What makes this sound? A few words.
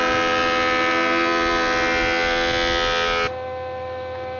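thickness planer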